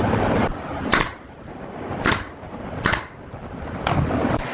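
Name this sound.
nail gun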